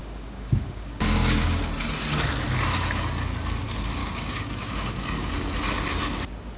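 A clear plastic bag rustling and crinkling as hands work it inside a pot. It starts abruptly just over half a second in and stops abruptly near the end, after one brief knock.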